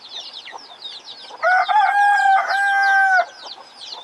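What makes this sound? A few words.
rooster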